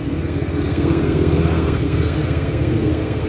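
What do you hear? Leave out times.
A passing motor vehicle's engine.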